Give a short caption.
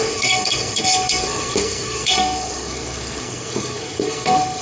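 Masala paste sizzling and frying in oil in an aluminium pressure cooker, stirred with a spoon that knocks against the pot's sides with short ringing clanks.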